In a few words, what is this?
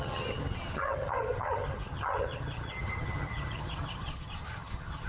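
dog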